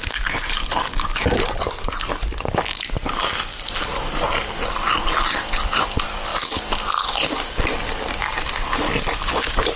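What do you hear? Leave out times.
A person biting into and chewing a breadcrumb-coated fried bun: a dense, irregular run of crisp crunching clicks.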